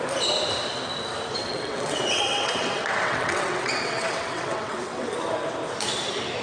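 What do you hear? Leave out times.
Celluloid table tennis balls clicking off bats and tables again and again, each hit a short sharp tick, some with a brief high ping, echoing in a large sports hall over background voices.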